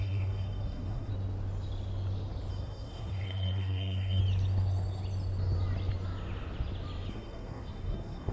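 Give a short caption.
Woodland birds singing in short chirps and trilled phrases.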